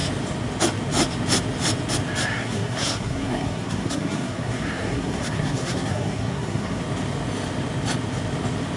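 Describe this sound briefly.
Pencil scratching on sketchbook paper in many short strokes, faint.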